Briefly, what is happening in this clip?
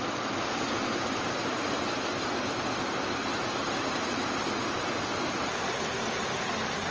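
Steady rushing of a mountain stream tumbling over rocks in a small waterfall.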